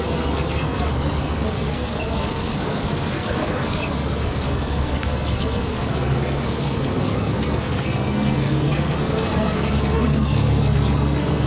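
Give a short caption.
Flies and other insects buzzing close by, a steady low drone that shifts in pitch, with a rapid high trill and short falling high notes running throughout.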